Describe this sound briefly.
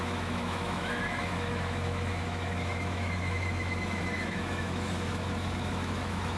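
Northern class 195 diesel multiple unit moving slowly past, its diesel engines giving a steady low drone.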